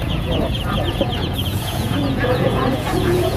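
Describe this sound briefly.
A crowd of caged ducklings peeping constantly, many high, short cheeps overlapping into a steady chorus.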